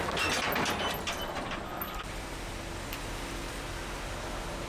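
Pickup truck engine running while it tows a dump trailer over gravel. There are a few knocks and rattles in the first two seconds, then a steady low engine hum.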